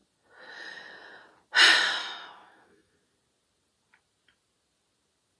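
A woman breathes in softly, then lets out a heavy sigh about one and a half seconds in. Two faint clicks follow.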